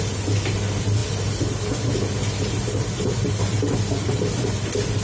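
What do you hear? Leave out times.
Garlic, shallots and curry spices sizzling in oil in a large pot, stirred with a wooden spatula: irregular soft crackles and scrapes with an occasional sharper click, over a steady low hum.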